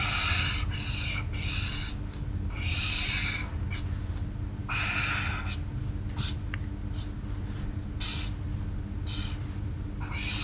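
Winsor & Newton ProMarker alcohol marker stroked across paper while blending greys: a faint run of short, irregular scratchy swishes, one after another with small gaps.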